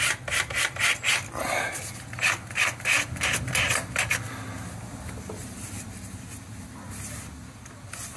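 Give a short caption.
Copper pipe and a metal pipe strap being handled against a concrete wall.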